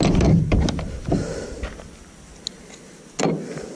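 Hand tools clattering in a hard plastic tool case as one is picked out: a quick run of clicks and knocks in the first second and a half, then one sharper thunk about three and a half seconds in.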